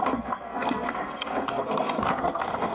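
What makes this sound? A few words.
water splashing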